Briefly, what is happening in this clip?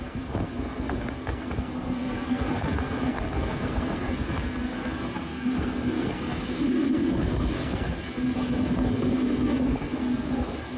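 Train coaches running along the track: wheels clattering over rail joints in irregular clicks over a steady rumble, with a low hum that comes and goes.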